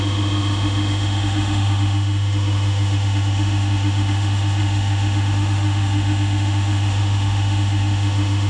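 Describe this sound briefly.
Mill drill's motor running with a steady deep hum while its spindle drills into an aluminium block.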